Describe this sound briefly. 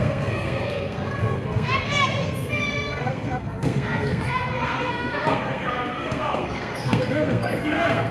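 A basketball bouncing on a hardwood gym floor during play, under shouting from children and adults, all echoing in a large hall.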